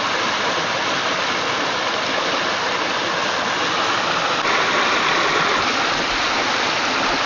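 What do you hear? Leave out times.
Steady rushing of a flowing stream.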